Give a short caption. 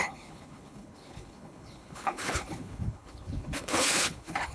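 Ceramic tiles being handled and laid out on a foam mat: scattered light knocks and clicks as tiles are set down and butted together.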